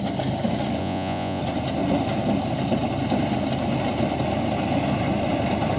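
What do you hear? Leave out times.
Al Ghazi tractor's diesel engine running steadily under load while driving a PTO-powered wheat reaper through standing wheat. A steady rushing noise from the reaper and the falling crop runs alongside it.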